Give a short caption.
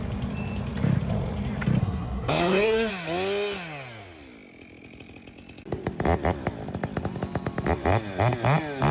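Two-stroke chainsaws, a Stihl among them, cutting through fallen tree trunks and limbs. The engine note climbs to a steady high pitch under throttle and drops back again, many times over.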